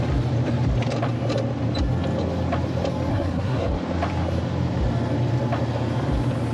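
Excavator's diesel engine running steadily under load as the machine tracks along, with irregular clanks and rattles from the tracks and the loaded bucket.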